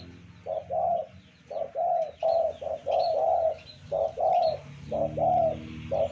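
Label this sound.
dove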